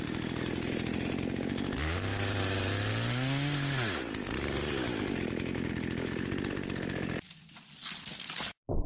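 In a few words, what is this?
chainsaw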